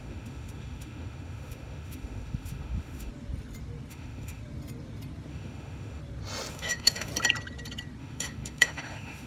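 A fan brush tapped against a metal palette knife to spatter paint. Faint scattered ticks give way, about seven seconds in, to a quick run of clinks with a short metallic ring.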